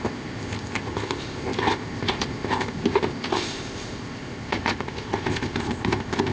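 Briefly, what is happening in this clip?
Scattered clicks and rustles of electrical wires being handled and pushed into the terminals of a plastic two-gang, two-socket switch plate.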